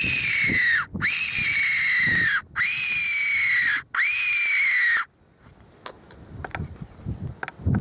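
Best Fox Whistle SS Tenterfield fox whistle blown in four long, squealing calls, each jumping sharply up in pitch and then sliding slowly down, used to lure a red fox in. The calls stop about five seconds in.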